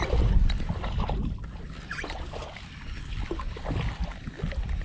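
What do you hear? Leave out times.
Wind buffeting a body-worn camera's microphone.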